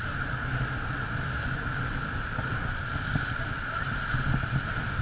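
Motor raft under way on the river: a steady outboard-motor drone with a low rumble, and wind buffeting the bow-mounted GoPro's microphone.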